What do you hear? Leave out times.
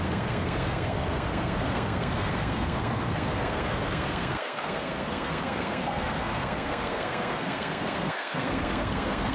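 Rushing water from waterfalls and cascades, a steady white-water noise.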